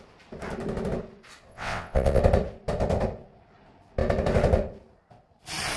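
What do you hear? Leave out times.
A rubber mallet tapping a marble slab in clusters of quick knocks, bedding it down into wet mortar to bring it level under a spirit level.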